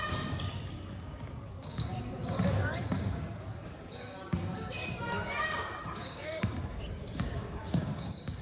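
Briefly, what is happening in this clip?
A basketball being dribbled on a hardwood gym floor, with voices calling out over the play, all echoing in a large gym.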